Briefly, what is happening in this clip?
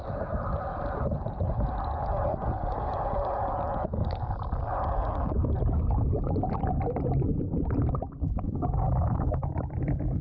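Muffled underwater sound from a GoPro inside a submerged crab trap.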